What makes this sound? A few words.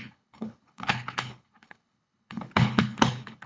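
plastic housing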